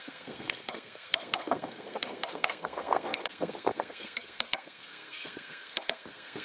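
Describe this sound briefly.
A wood chisel chopping and levering chips out of a mortise: a quick, irregular run of sharp knocks with scraping and splitting in between.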